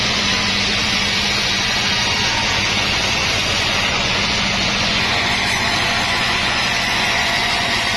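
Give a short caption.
Vertical band sawmill running steadily, its blade cutting lengthwise through a log, with a motor hum under the hiss of the cut.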